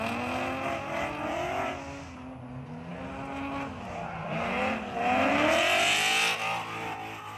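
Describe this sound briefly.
Ford Mustang 5.0 V8 drifting: the engine revs up and down again and again while the rear tyres squeal and skid.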